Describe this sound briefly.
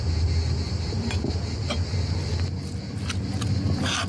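Metal spoon stirring a thin sauce in a ceramic bowl, with light clinks against the bowl and liquid sloshing and dripping, over steady cricket chirring.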